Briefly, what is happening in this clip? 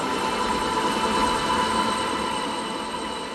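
Hyundai Elantra N's turbocharged 2.0-litre four-cylinder engine running hard through a corner.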